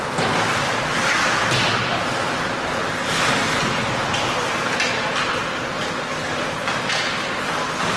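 Ice hockey play on the rink: skate blades scraping the ice in repeated surges, with scattered knocks of sticks, puck or boards over the rink's background noise.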